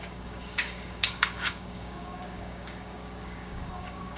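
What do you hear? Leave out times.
A few light clicks and taps as hands handle a plastic chocolate mould and piping cone, filling the cavities. A low steady hum runs underneath.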